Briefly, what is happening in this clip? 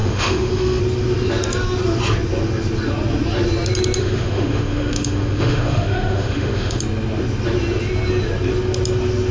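Computer mouse and keyboard clicks, scattered and in quick runs of two to four, over a steady low hum.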